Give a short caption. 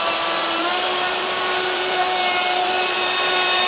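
Festool OF 1400 plunge router running at speed and cutting a connector pocket into a wooden beam along an MFS 400 routing template: a steady high motor whine over the rasping noise of the bit in the wood.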